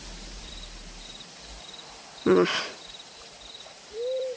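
Outdoor night ambience: faint crickets chirping in short regular pulses, and an owl hooting twice near the end. A brief voice sound cuts in about two and a half seconds in.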